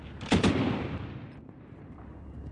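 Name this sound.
heavy machine gun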